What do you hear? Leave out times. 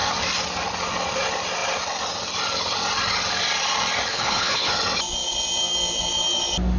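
Forged steel knife blade being ground on an electric belt grinder: the abrasive belt makes a loud rasping hiss against the steel.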